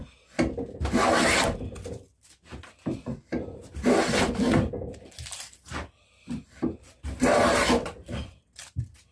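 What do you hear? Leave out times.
Hand rebate plane cutting a rebate along a cedar rail.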